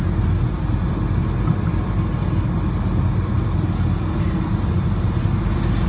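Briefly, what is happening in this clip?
Steady low rumble of engine and tyre noise heard from inside a moving vehicle's cabin, with heavy road traffic alongside.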